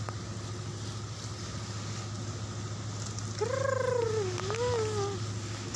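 Vessel's engine running with a steady low hum during berthing alongside a coal barge. About three and a half seconds in, and again near the end, come two wavering, pitched squeals that rise and fall.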